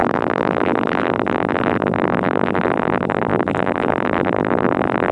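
Steady rush of wind buffeting an action camera's microphone while skiing downhill, mixed with the hiss of skis sliding over groomed, packed snow.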